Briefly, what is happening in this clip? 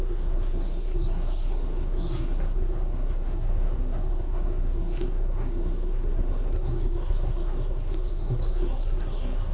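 A steady low hum runs throughout.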